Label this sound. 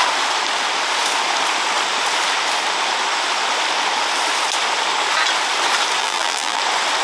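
running water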